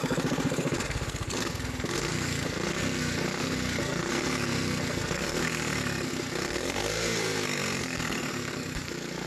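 Flathead Briggs & Stratton single-cylinder minibike engine running on methanol. It revs up from a slow idle about half a second in and holds a higher speed with a brief dip and rise in pitch, then drops back toward idle near the end.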